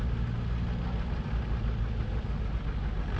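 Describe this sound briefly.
Oliver 880 tractor engine working hard under load while pulling a weight sled.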